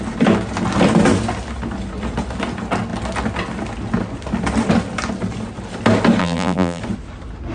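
Many rats scrambling over a plastic bin trap: a steady scratching and shuffling of claws on plastic, broken by several sharp knocks and clatters, the loudest a little over five and a half seconds in. It quietens near the end.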